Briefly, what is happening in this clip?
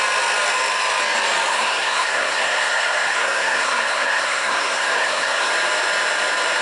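Hot air gun blowing steadily while it shrinks heat-shrink tubing, with a fan whine over the rushing air.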